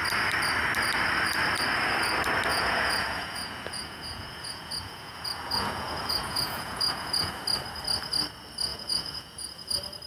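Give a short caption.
Crickets chirping steadily in the dark, a faint high pulsing.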